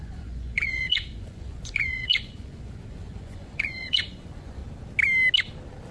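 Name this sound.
tailorbird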